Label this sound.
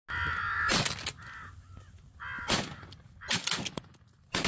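shotgun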